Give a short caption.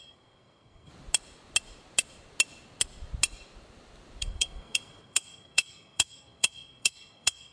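Metal tent stakes being hammered into gravelly ground: a few scattered knocks.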